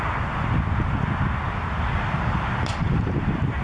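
A single sharp crack about three seconds in, a cricket bat striking the ball, over a steady low rumble of wind on the microphone.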